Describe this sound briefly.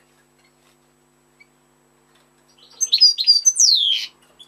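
European goldfinch singing.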